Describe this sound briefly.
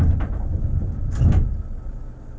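Seibu 2000 series train's passenger doors sliding shut: a few rattling knocks.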